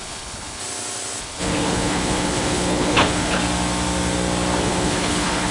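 Steady electrical hum with many evenly spaced overtones, switching on abruptly about one and a half seconds in, with a few faint soft knocks over it.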